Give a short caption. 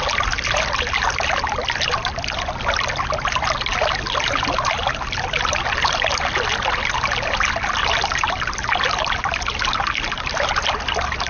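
Small stream spilling over rocks in a short cascade into a pool: steady trickling and splashing water.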